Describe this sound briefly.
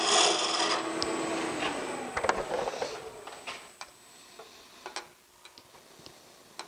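Spindle roughing gouge cutting a spinning square burl blank on a wood lathe, roughing it to round: about eight loud scraping, rasping passes with short breaks, over a steady motor hum.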